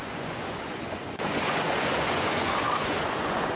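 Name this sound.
ocean surf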